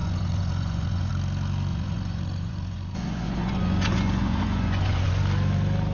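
Farmall tractor engine running steadily while pulling a plow, getting somewhat louder about halfway through.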